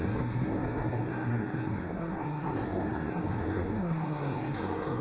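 Detroit Diesel Series 50 diesel engine of a New Flyer C40LF bus, heard from inside the passenger cabin, running under way with its pitch falling and rising in several glides as the engine speed changes.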